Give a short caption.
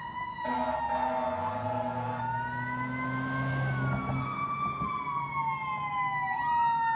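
Fire truck sirens on an emergency response: several wailing tones sweeping up and down over one another, with a long siren tone falling slowly underneath.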